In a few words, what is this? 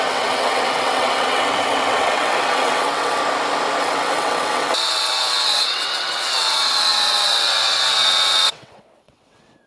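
angle grinder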